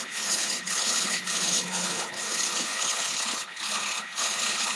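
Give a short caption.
A hand-held turning tool cutting an areca palm stump spinning on a wood lathe: a continuous rough scraping with rapid irregular ticks as the shavings come off.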